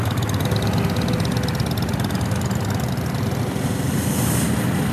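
BMW F800GS parallel-twin motorcycle engine running steadily at low speed in a slow roll, with other motorcycles running close ahead.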